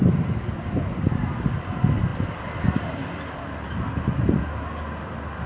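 A vehicle driving on an unpaved gravel road, its engine and tyre noise fading as it pulls away, with irregular low thumps and rumbles.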